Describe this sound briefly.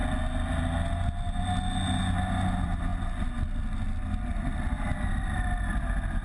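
BMW K75's three-cylinder engine running under way, its pitch rising and falling several times with the throttle, over a heavy low rumble of wind noise.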